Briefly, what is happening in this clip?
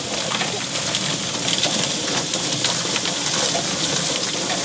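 Drum-style chicken plucker running, a scalded chicken tumbling against its rubber fingers with constant knocking and slapping as the feathers are stripped. Water from a hose sprays into the spinning drum.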